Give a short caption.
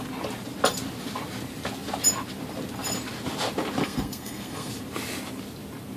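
A dog sniffing and breathing hard with its nose under a bed, in short irregular puffs, with scattered small clicks and rustles.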